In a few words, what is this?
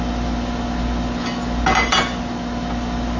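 circular saw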